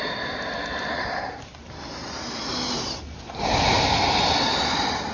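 A woman's slow, deep breathing while holding a yoga pose: three long audible breaths, the last the loudest.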